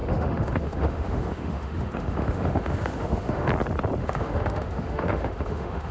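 Wind buffeting the microphone, a loud ragged rumble with crackling gusts.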